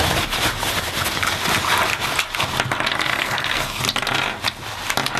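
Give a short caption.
Dense crackling and scraping with many small plastic clicks: a Dayan TengYun M magnetic 3x3 speedcube being taken apart and its pieces cleaned of heavy factory lube.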